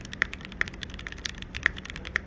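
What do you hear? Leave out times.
Mechanical keyboard being typed on: an Ajazz AC067 with an aluminium plate, lightly lubed SP-Star Sacramento switches and ABS Cherry-profile keycaps.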